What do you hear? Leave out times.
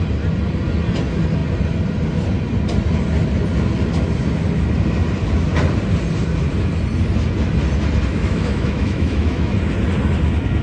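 Union Pacific freight train's cars rolling past: a steady rumble of steel wheels on the rails, with a few faint clicks.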